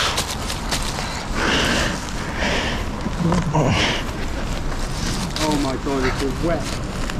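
Someone scrambling over a steep bank of dry leaves, moss and twigs: irregular bursts of rustling and scuffing from leaves, vegetation and clothing. Short, low voice sounds come in briefly near the end.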